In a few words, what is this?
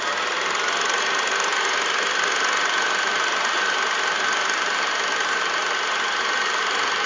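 machine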